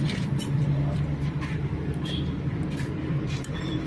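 Steady low hum of a motor vehicle engine running in the background, with a few light metal clicks from valve collets being fitted to a motorcycle cylinder head.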